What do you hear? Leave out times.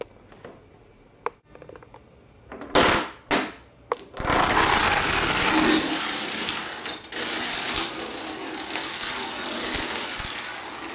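Dominoes toppling in a long chain: a few scattered clicks, two short bursts of clatter.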